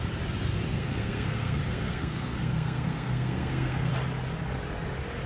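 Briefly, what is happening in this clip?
Huwei sugar factory's narrow-gauge sugarcane train rolling past.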